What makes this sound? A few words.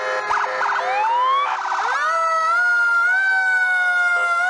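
fire truck siren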